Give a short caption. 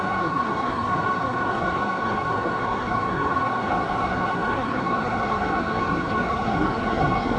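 Brushless electric motor and propeller of an FPV flying wing, an X-Foot 2207 2600kv motor, running at a steady cruise throttle as it flies. It makes a constant whine of several fixed tones over a hiss of rushing air.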